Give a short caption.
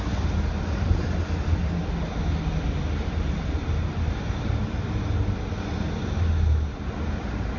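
Interior sound of a Mercedes-Benz OC500LE city bus on the move: its 12-litre OM457hLA diesel engine and ZF 6HP592C automatic gearbox give a steady low rumble.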